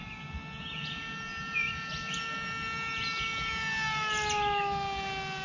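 Mini AR Wing flying wing's electric motor and propeller whining steadily overhead, growing louder and dropping in pitch about three and a half to four and a half seconds in. Birds chirp throughout.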